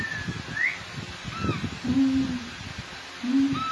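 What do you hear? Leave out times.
Pet parakeets chirping with short calls that fall in pitch, among four short low hoot-like calls and the rustle of handling.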